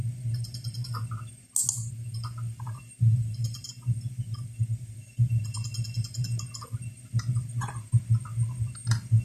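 Computer mouse clicking irregularly while settings pages are opened, over a steady low hum. Two sharper clicks stand out, about one and a half seconds in and near the end.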